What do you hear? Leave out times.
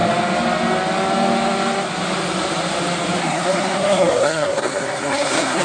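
Several racing motorcycle engines revving hard as a pack goes past on a wet track, the pitches rising and falling as riders shift and brake.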